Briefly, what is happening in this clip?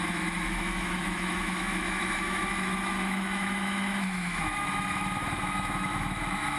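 Race car running at track speed, heard from a camera mounted under the car at the left rear suspension: a steady engine drone mixed with road and wind noise.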